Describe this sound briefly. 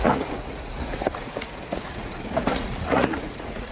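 Mountain bike riding down a leaf-covered rocky trail: tyres rolling and crunching over dry leaves and stones, with the frame and drivetrain rattling over bumps.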